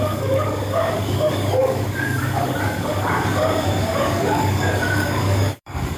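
A dog whimpering in many short, high calls over a steady low hum.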